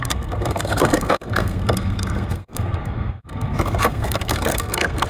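Stiff clear plastic clamshell packaging being handled and flexed, with a run of sharp crackles and clicks.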